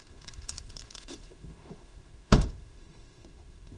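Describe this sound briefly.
Handling noises in a bass boat: a few sharp knocks and thumps.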